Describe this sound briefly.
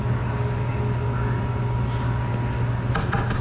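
Steady low room hum with a few faint steady tones. Small sharp clicks of soldering tools handling the drone's parts come through it.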